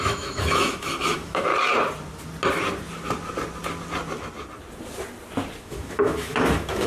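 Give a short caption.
Dried glue squeeze-out being scraped off the joints of a glued-up hardwood board, in irregular rasping strokes that come in bunches with short pauses.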